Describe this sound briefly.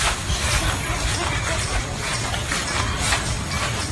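Footsteps on grass as someone walks with a phone, over a steady low rumble of handling and wind on the phone's microphone, with faint distant voices now and then.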